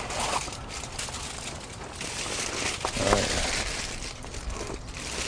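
Double layer of aluminium foil crinkling irregularly as it is pulled open from a pan of slow-cooked pork shoulder.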